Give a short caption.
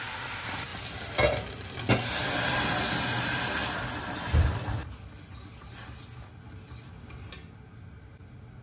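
Chicken döner slices sizzling as they fry in a hot oiled pan.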